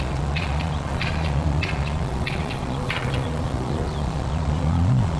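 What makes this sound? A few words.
duck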